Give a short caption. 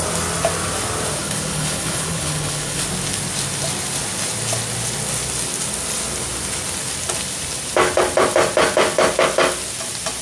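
Diced Spam, carrots and spring onions sizzling gently in a nonstick wok as a spatula stirs them.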